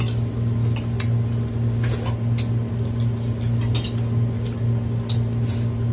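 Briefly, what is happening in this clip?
Cutlery clinking against dishes now and then during a meal, a string of short light clinks spread irregularly through the stretch. Under it runs a steady low hum.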